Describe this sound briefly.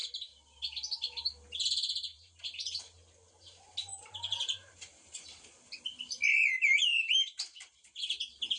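Several songbirds chirping and twittering at once, blackbirds among them, many short high calls overlapping without a break.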